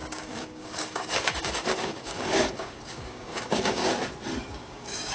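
Serrated bread knife sawing back and forth through the crackly, crisp crust of a pain de campagne on a wooden cutting board, in several scratchy strokes. A single sharp knock near the end.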